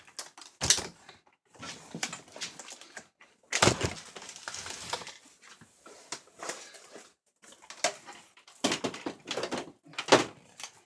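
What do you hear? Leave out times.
Irregular handling noises close to the microphone: clicks, knocks and rustles.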